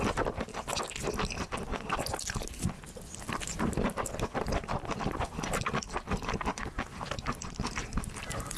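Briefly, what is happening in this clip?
Close-miked mukbang eating: a woman slurping and chewing saucy noodles, with dense wet mouth clicks and smacks throughout.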